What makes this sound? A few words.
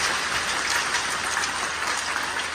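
crowd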